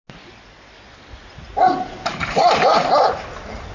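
A dog barking, a quick run of about five barks starting about two seconds in.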